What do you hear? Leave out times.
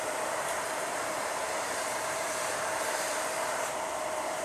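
Dyson vacuum running through its hose.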